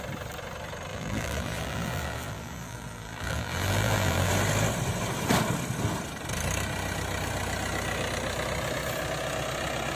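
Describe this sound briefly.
Mahindra Turbo tractor's diesel engine running steadily under load while pulling a rear-mounted rotary tiller through the soil.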